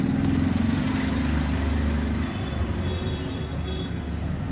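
Steady low rumble of an idling engine in the background, easing off a little about halfway through.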